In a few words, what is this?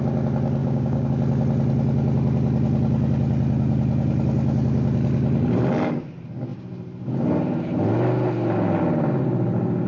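car exhaust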